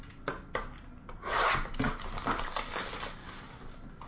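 Cardboard trading-card boxes and packs handled in a plastic bin: rubbing and scraping, loudest about one and a half seconds in, with a few light knocks.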